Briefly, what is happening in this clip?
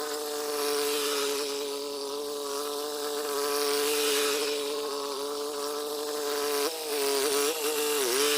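Tractor's diesel engine running steadily as it drags a harrow and a wooden levelling plank across a ploughed field, its buzzing note dipping briefly several times as it takes load.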